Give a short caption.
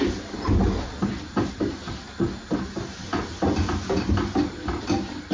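Kitchen handling sounds: irregular clicks and knocks of utensils and cookware being moved about.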